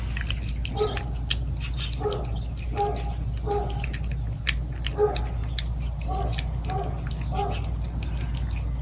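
Cat chewing and lapping canned wet food from a plate, a steady run of small wet clicks and smacks.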